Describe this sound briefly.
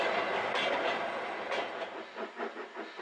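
Steam saddle-tank locomotive hauling a train of coal wagons past.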